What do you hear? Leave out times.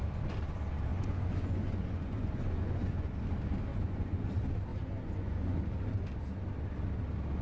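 Tour bus running along a town street, heard from inside the cabin.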